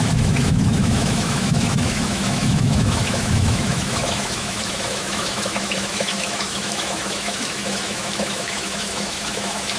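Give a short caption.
Steady rain falling, with two rolls of thunder.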